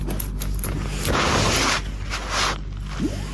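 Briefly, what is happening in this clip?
A cat nosing and rubbing at a phone hidden in a quilt, right against the microphone: soft rustling and crackling with a few sharp clicks where it bumps the phone.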